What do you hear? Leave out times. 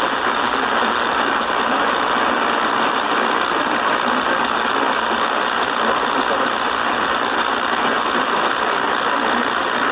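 Steady hiss of radio static from an Eton portable radio's small speaker, with no voice coming through.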